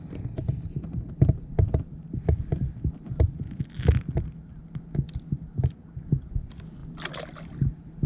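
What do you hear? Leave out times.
Water sloshing and splashing at the side of a fishing boat as a hand works in the water, with a few brief splashes and many small knocks and taps on the hull.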